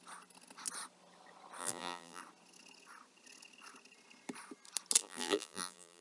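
Copic alcohol marker scratching on paper in short strokes, with a quick run of sharp clicks and taps between about four and a half and five and a half seconds in.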